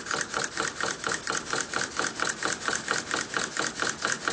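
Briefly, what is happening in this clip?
Small homemade brass-and-steel oscillating-cylinder steam engine running on compressed air at about 5 psi, ticking over at a steady speed.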